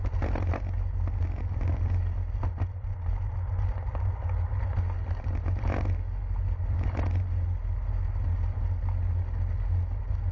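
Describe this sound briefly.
Bicycle riding over a brick-paved street, heard through a handlebar-mounted GoPro.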